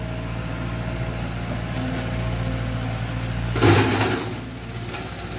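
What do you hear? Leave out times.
Compact track loader's diesel engine running steadily while driving a hydraulic skid steer brush cutter, with several loud bursts of crashing and shredding as the blades strike brush and wood.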